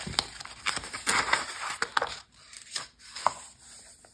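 A glossy magazine page being turned: a papery swish and crinkle between about one and two and a half seconds in, with a few short clicks from fingers or nails on the paper.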